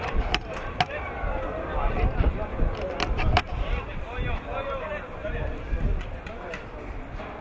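Voices of players and coaches shouting across an outdoor football pitch during play, with a few sharp knocks about half a second and a second in and a quick cluster of them around three and a half seconds.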